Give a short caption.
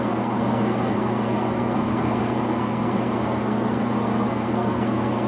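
Steady low hum of a running appliance, constant in pitch and level.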